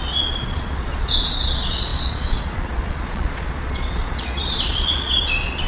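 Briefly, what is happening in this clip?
Songbirds singing in a park's trees in spring, several overlapping phrases.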